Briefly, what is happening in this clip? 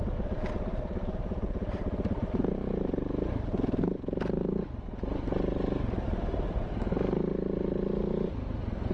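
Single-cylinder engine of a big-bore KTM 690 running as the bike is ridden.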